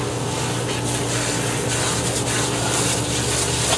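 Garden hose spraying, a steady hiss of water pattering on legs, shoes and grass, over a steady low mechanical hum from outdoor equipment.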